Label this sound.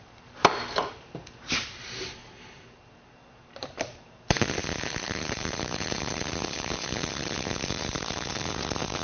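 MIG welder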